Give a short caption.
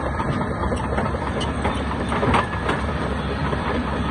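Diesel engines of heavy earthmoving machines running steadily.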